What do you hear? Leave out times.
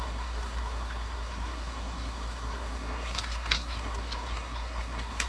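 Steady low background hum with a few light clicks and taps from a plastic measuring spoon and squeeze bottle being handled over a small steel saucepan.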